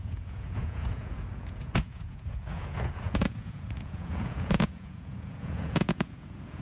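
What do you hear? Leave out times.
Aerial firework shells from a Senatore Fireworks display bursting.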